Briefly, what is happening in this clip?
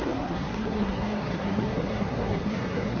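Tour helicopter in flight, its engine and rotor noise heard loud and steady from inside the cabin.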